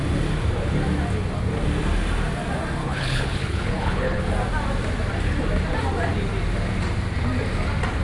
Outside the library, Binaural recordings, Zoom H4n+ Soundman OKM II ( SoundMap2014016 -18)
Taitung City, Taitung County, Taiwan, 16 January 2014, 17:05